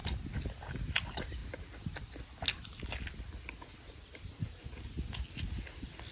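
A man chewing a large mouthful of boiled beef tripe dipped in chili sauce, with wet mouth sounds and a few sharp clicks about a second in and near the middle.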